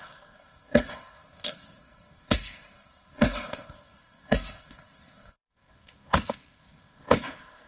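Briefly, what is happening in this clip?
A machete chopping into a wooden trunk near its base.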